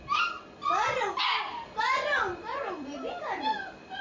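Puppy whining and yapping, a string of short high cries that rise and fall, the loudest about one and a half seconds in, as it begs to be lifted onto the bed.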